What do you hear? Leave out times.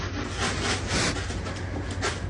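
A cat digging and scratching in the litter of a plastic litter box.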